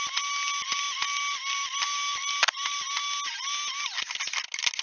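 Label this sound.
table saw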